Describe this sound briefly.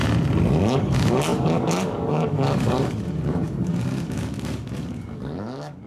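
Several modified cars with straight-pipe exhausts pulling away one after another, their engines running loud and revving with rising and falling pitch, with sharp cracks in the exhaust note.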